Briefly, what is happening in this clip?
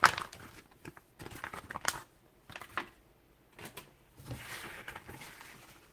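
A kitchen knife cuts tomato in a ceramic bowl.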